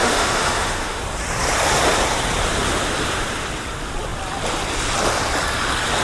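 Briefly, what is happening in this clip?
Small waves breaking and washing up on a sandy shore.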